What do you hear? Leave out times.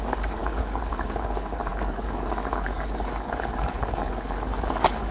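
Water at a steady rolling boil in a small electric pot, with a block of instant noodles softening in it: an even bubbling with occasional faint ticks.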